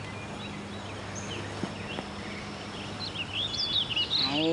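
Small birds chirping with short high twittering calls over a faint steady low hum. Near the end a person's voice holds one drawn-out note that rises and then falls.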